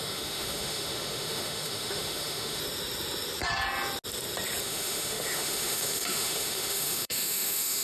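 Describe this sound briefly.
Food frying in oil in a pan, a steady sizzle, for a mushroom masala.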